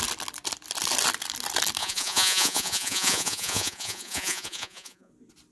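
Thin clear plastic wrapper of a trading-card pack crinkling as the cards are pulled out and handled, a dense crackle that stops about four and a half seconds in.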